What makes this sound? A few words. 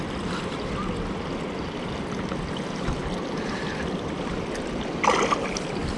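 ambience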